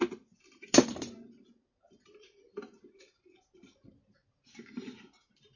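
Hand tools and small metal parts clinking on a fan's metal base: one sharp metallic clank about a second in, with scattered lighter clicks and taps around it.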